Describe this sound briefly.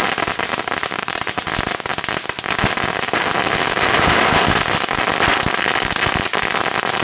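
A long string of firecrackers going off as a continuous, rapid crackle of pops.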